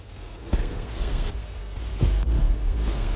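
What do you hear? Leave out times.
Wind rumbling and buffeting on the microphone in uneven gusts.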